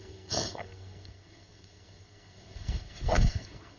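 A five iron striking a golf ball from the fairway: one sharp crack a little over three seconds in, after a near-quiet lead-in.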